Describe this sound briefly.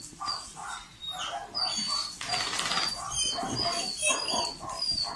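A dog making short whines and yips.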